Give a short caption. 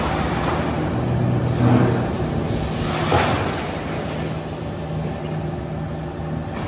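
Roll forming line for corrugated roofing sheet running with a steady machine hum.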